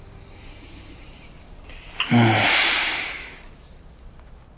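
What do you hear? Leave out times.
A person's loud breaths through nose or mouth.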